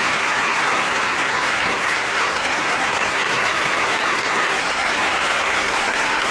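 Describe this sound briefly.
A large audience applauding, breaking out at once and holding steady.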